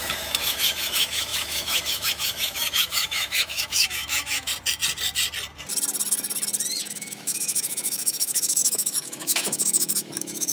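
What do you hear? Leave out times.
Rusty steel cleaver blade being sanded and scoured: harsh abrasive scraping on the metal.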